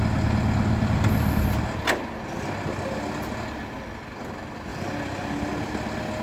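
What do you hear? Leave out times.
DAF LF45 refuse truck running its bin-lift hydraulics: the engine drones steadily at raised revs under the hydraulic load in three long spells, dropping briefly between them.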